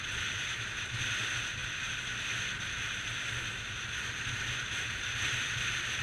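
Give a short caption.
Bajaj Pulsar 200 NS motorcycle riding at a steady speed: the single-cylinder engine runs evenly under a constant rush of wind on the microphone.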